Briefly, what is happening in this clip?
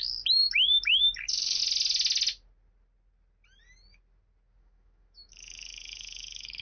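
Domestic canary singing.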